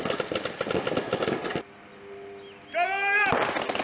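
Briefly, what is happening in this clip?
Paintball markers firing in rapid strings of shots, several players at once.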